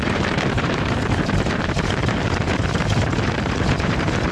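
Cessna 175's Continental GO-300 geared six-cylinder engine and propeller running steadily, heard loud from inside the cabin.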